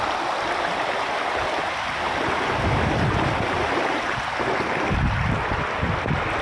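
Shallow mountain river flowing over rounded stones: a steady rushing and burbling of water, with a few low bumps in the second half.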